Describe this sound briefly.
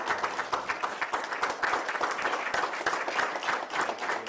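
Applause from a small group of people, with separate claps distinct and one clapper close by.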